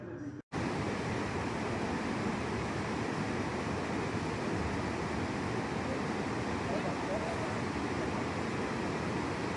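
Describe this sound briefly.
The Rhine Falls rushing.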